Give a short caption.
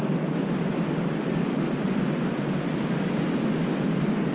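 Steady rush of ocean surf breaking on the shore, with wind.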